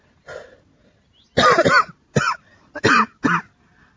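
A man coughing and clearing his throat in a string of about five short bursts, the loudest about one and a half seconds in, from a head cold.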